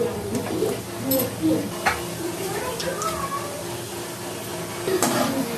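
Hot oil bubbling and sizzling in a pan as gulab jamun dough balls deep-fry, with a few light clicks and faint voices in the background.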